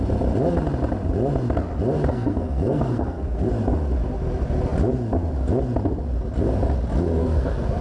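Kawasaki ZX-10R's inline-four engine running at low revs as the motorcycle slows almost to a stop. Its pitch rises and falls in short, repeated swells.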